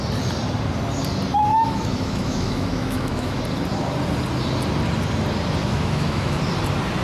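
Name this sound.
monkey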